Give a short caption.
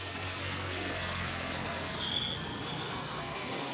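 A motor engine running steadily, with a low hum under broad noise.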